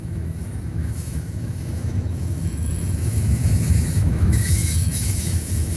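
Double-stack intermodal well cars rolling past with a steady low rumble of wheels on rail. A brief high-pitched squeal comes about four and a half seconds in.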